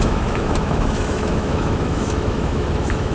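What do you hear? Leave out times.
Car rolling slowly, heard from inside the cabin: a steady low rumble of engine and tyres, with a few faint ticks.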